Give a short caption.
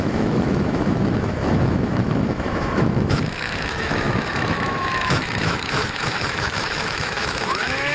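Wind rushing over the Quanum Observer FPV plane's onboard microphone as it glides with the motor off.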